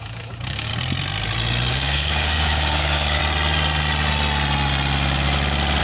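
Kubota MU4501 tractor's four-cylinder diesel engine working under load as it pulls a cultivator through the soil. From about half a second in it grows louder and rises a little in pitch as the tractor comes close, then runs steadily and loud.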